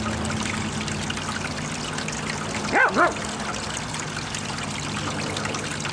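Water from a hose trickling steadily down an aluminium gold sluice box, with a steady low hum underneath. About two and a half seconds in, a dog gives two short barks, the loudest sounds.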